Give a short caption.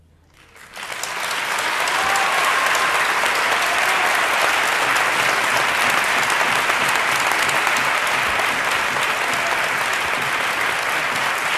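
Audience applauding.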